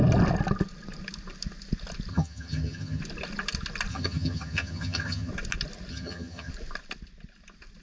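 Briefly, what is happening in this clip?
Underwater sound of the sea picked up by a submerged camera while snorkelling: a steady crackle of small clicks over a low water hiss.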